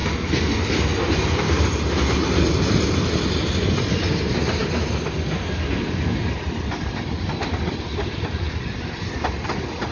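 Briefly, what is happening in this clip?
Norfolk Southern freight train of tank cars and covered hoppers rolling past: a steady rumble of steel wheels on rail with rapid, irregular clicking of wheels over rail joints.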